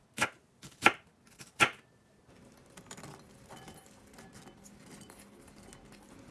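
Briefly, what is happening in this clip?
Chef's knife dicing an onion on a bamboo cutting board.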